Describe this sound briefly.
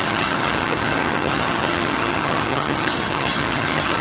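Freight train of tank cars rolling steadily past at close range, wheels clicking over the rail joints under a continuous rolling noise.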